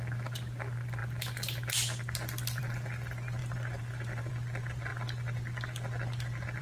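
Snow crab leg shell being cracked and pulled apart by hand: a few small clicks and one sharp crack about one and a half seconds in, over a steady low hum.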